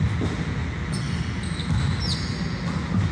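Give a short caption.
Volleyballs being struck in serve-receive drills.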